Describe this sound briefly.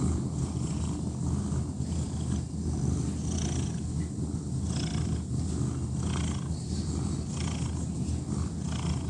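Domestic cat purring steadily as it is stroked.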